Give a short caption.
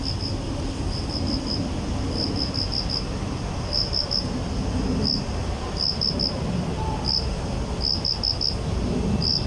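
An insect chirping at a high, thin pitch.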